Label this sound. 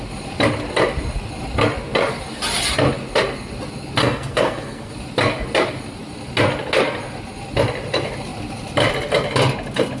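alpine coaster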